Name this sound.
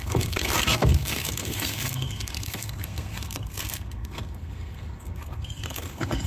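tail light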